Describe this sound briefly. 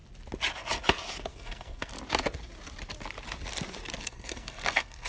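Plastic packaging being torn and crinkled as a box of football trading card packs is opened: irregular crackles and rips.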